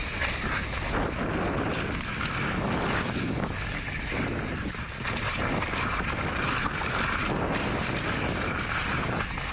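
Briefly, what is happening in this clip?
Wind buffeting an action camera's microphone as a downhill mountain bike descends a dirt trail at speed. Tyres run over dirt, and the bike rattles and knocks over bumps.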